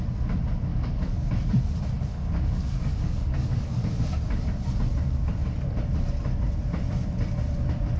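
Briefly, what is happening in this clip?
R62A subway train running between stations, heard from inside the front car: a steady rumble of steel wheels on the rails with a running clickety-clack over the rail joints.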